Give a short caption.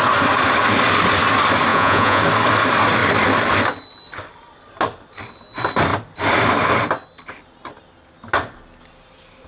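Cordless drill driving a large bi-metal hole saw through the sheet-steel front wing of a Toyota Hilux.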